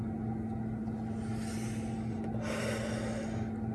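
A steady low hum of room tone, with two soft rushes of noise near the middle, the second one longer and fuller.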